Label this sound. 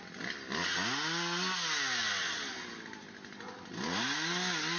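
engine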